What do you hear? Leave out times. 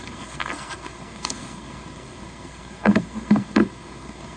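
Hard plastic coin slabs clicking and knocking against each other as they are handled.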